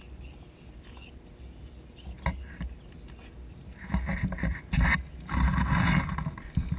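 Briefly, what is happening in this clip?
Dachshund digging in loose soil: irregular bouts of paws scraping and flinging dirt.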